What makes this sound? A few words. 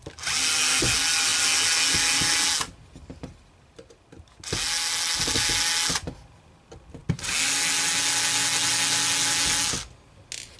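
electric screwdriver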